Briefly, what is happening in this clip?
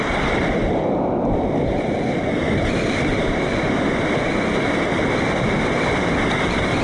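Steady rush of whitewater river rapids, an even wash of water noise.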